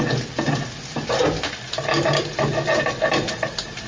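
Food frying in a pan on a gas hob, with repeated short clicks and scrapes of tongs working in the pan.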